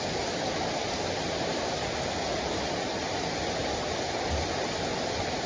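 Steady rain falling, an even rushing hiss with no break. A single brief low thump comes about three-quarters of the way through.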